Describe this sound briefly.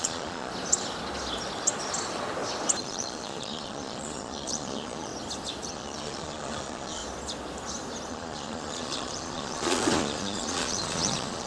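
Bohemian waxwings calling: many short, high, thin trills scattered throughout, over a steady background noise.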